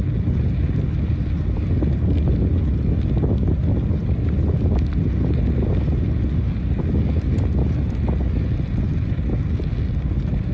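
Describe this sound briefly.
Steady low wind rumble on the microphone of a bicycle-mounted camera moving at about 14 mph, with the road bike's tyres rolling on asphalt underneath.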